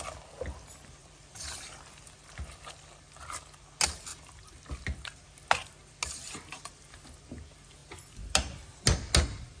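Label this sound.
cooking pot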